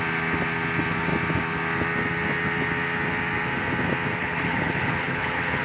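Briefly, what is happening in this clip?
Speedboat engine running at high speed with a steady pitch, heard from aboard, over the rush of water and wind.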